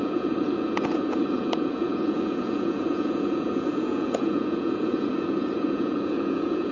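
A steady low hum with a few faint light clicks, about a half, one and a half and four seconds in.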